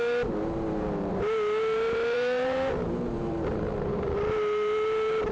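Micro sprint car engine heard loud from on board, revving high with the throttle lifted and picked up again several times, so the pitch keeps dropping and climbing back.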